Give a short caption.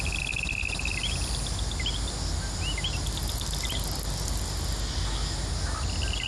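Night-time nature ambience: a steady low rumble like wind.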